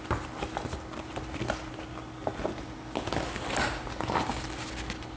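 Book packaging handled by hand: a scattering of light, irregular clicks and taps with soft rustling of plastic wrap and paper as a book's wrapping and enclosed poster are dealt with.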